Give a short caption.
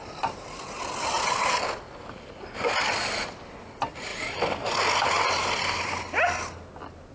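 Traxxas Rally VXL RC car's brushless motor and drivetrain whirring in swells as the car accelerates and slides on ice, its HPI WR8 off-road tyres scrabbling. Several sharp clicks are heard.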